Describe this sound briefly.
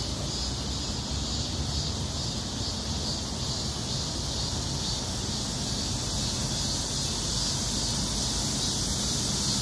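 Steady, high-pitched chorus of insects with a fine rapid pulse, continuing without a break.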